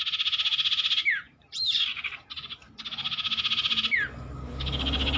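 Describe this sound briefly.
Common iora (cipoh) singing.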